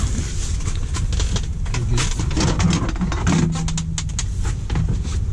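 Clicks, knocks and rattles of fishing gear being handled, as a fish-measuring board is pulled out and a walleye is laid on it. A steady low rumble runs underneath.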